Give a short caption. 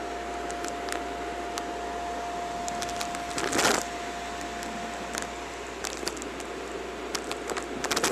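Vacuum cleaner running with a steady whine while its floor tool sweeps a laminate floor.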